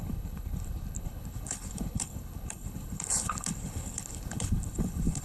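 Wooden stick striking snails on hard dry ground, cracking their shells: a run of sharp knocks about two a second, starting about one and a half seconds in.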